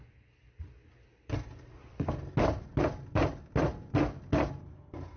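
Loaf mold full of thick cold-process soap batter knocked down on a table six times, about two and a half knocks a second, to settle and level the batter. A few faint clicks come before the knocking starts.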